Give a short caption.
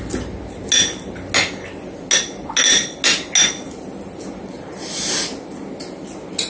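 Metal spoon clinking against ceramic bowls.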